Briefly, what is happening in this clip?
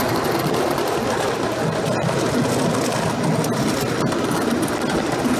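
7mm-scale (O gauge) model freight train running past, a steady whirr and rattle of wheels on the track with a few faint clicks.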